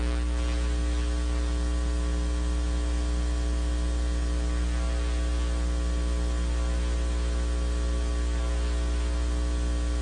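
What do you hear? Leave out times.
Steady electrical mains hum with a stack of steady overtones, picked up on the chamber's audio feed while no microphone is in use.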